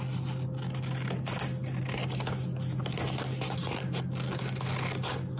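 Scissors snipping through a sheet of folded paper, a run of irregular cuts mixed with paper rustle, as a tab is cut off.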